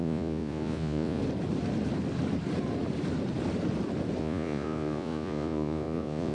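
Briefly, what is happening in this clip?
Steady wind noise buffeting the microphone, heaviest low down.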